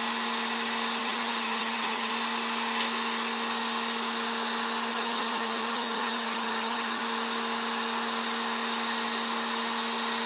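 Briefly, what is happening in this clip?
Truck-mounted borewell drilling rig's engine running at a steady speed.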